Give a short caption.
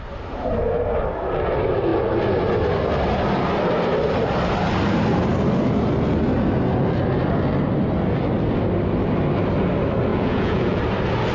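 F-16 Fighting Falcon fighter jets flying past, a loud jet roar.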